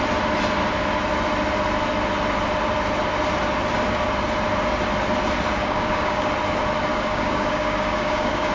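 A steady mechanical hum with a constant high whine, unchanging in loudness.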